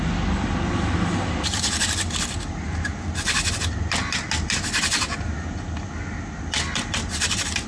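Small spatula scraping batter out of a small bowl into a foil-lined mould, in short scratchy strokes with a few sharp clicks, over a faint steady hum.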